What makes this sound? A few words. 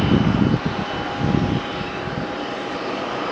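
jet engine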